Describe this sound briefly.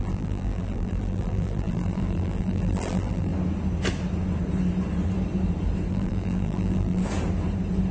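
Lavash bakery machinery running: the rotating-tray oven and dough sheeter give a steady low hum and rumble.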